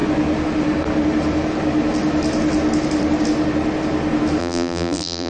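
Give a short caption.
Kittens playing with a feather teaser wand on a tile floor.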